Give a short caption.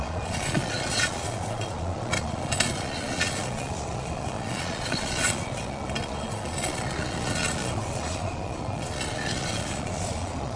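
Steel valve key scattering metal clinks as it slowly turns a buried 6-inch gate valve open, turned slowly so as not to cause water hammer. A steady low rush runs beneath.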